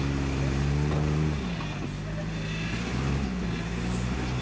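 Rock-crawler buggy engine revving under load as it climbs a steep rock ledge. The revs rise just after the start, drop back about one and a half seconds in, and pick up again near the end.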